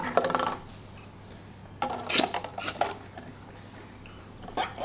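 Light plastic cups knocking and scraping against a hard tabletop as they are nudged and lifted with balloons, in three short bursts of clatter: at the start, about two seconds in, and near the end.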